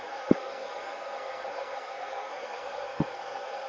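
Dryer blowing steadily through a flexible hose, with two brief low thumps.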